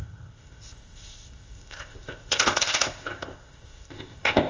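Socket ratchet clicking in a fast run about halfway through and again briefly near the end, as it spins a 16 mm nut off the long stud of an engine mount.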